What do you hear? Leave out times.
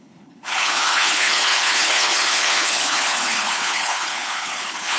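Hand-held electric drill boring into a thin wooden strip in five long runs with short pauses between. The motor's pitch rises and falls as the bit bites into the wood.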